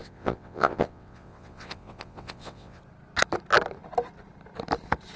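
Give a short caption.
Bursts of rattling and scraping on a Tamiya Lunch Box radio-controlled truck's plastic body, picked up by the camera mounted on its roof, coming in five separate clusters. A steady low hum runs between them.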